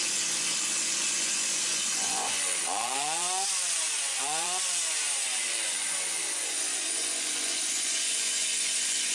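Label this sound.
chainsaw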